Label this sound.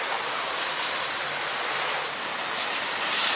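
cat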